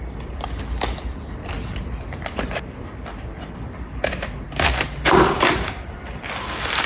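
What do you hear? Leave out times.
A large kitchen knife cutting through a crisp head of romaine lettuce onto a wooden cutting board: a few sharp crunching chops.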